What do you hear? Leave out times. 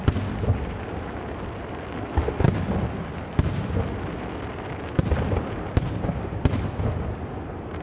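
Fireworks display: a continuous dense crackling with repeated booming shell bursts.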